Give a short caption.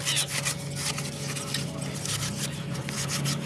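A rusty spoked bicycle wheel rim being scrubbed with a cloth pad in soapy water: irregular scratchy rubbing strokes.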